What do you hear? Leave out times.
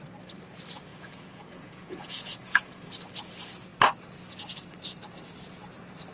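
Cloth rubbing and scratching against the gold case of a key-wound detent-chronometer pocket watch.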